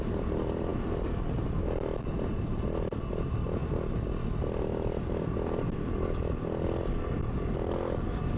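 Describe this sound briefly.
Honda CRF70 pit bike's small four-stroke single-cylinder engine running under throttle while the bike is ridden in a wheelie.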